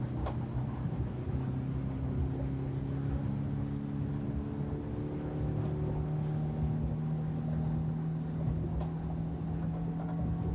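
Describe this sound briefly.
Mercury 150 Pro XS outboard motor at full throttle, driving a four-blade Revolution 4 stainless steel propeller on a speedboat.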